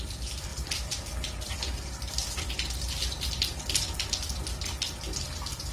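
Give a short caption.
Light rain falling, with many small drops hitting wet ground and a puddle in an irregular, constant patter of little ticks.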